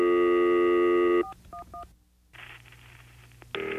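Telephone line sounds: a steady tone for just over a second, then three short touch-tone beeps as digits are dialed. A faint line hiss follows, and a second loud steady tone starts near the end.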